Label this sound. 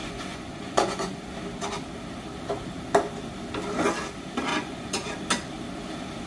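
frying pan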